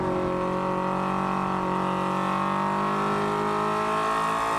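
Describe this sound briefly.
Ford Mustang LX notchback ministock race car's engine heard from inside the cockpit at speed.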